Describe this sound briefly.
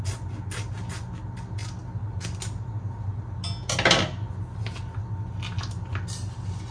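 Plastic seasoning packets rustling and being torn open.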